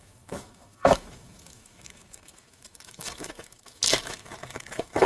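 Foil wrapper of a Topps Tier One baseball card pack crinkling and tearing open, about four seconds in. A single sharp tap about a second in is the loudest sound, with another short tap near the end.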